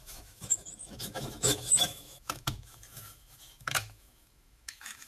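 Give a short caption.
Small rusty metal parts of a sheet-metal toy locomotive being handled and taken apart: many sharp clicks and clinks of metal on metal, with a few longer stretches of scraping and rubbing on the rusted metal.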